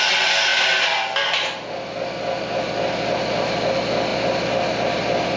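Right-angle air grinder grinding on a stainless steel keg, a loud, even hiss that stops about one and a half seconds in. A steadier machine hum then carries on.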